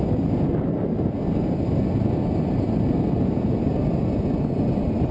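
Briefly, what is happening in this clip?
Steady, loud, low rushing noise of wind buffeting the microphone during a fast zip-line descent.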